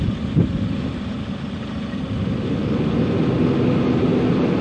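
Car engine running as the vehicle gets under way, growing a little louder and steadier after about two seconds, with a single knock just after the start.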